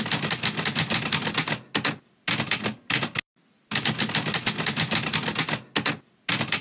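Manual typewriter being typed on: quick runs of sharp key strikes, about ten a second, broken by short pauses between words.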